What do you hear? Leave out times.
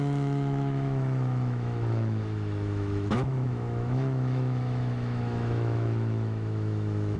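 Honda K24 inline-four engine swapped into a Mazda Miata, running hard through a road tunnel.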